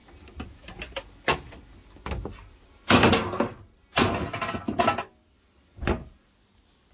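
Plastic bottles and aluminium cans clattering into a plastic wheelie recycling bin in two loud spells, after a few light clicks and knocks. A single thud follows near the end.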